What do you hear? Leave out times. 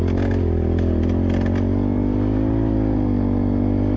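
Dirt bike engine running under way.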